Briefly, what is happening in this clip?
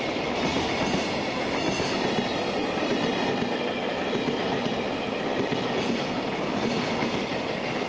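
Long container freight train rolling past at close range: a steady rumble of wagons, with the wheels clacking over the rail joints.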